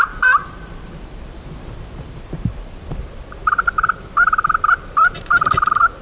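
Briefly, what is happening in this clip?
Turkey call worked by hand to imitate a hen.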